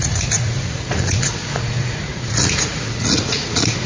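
Fabric scissors snipping through layered cotton fabric as an edge is trimmed: several faint, separate cuts spread out, the loudest near the end.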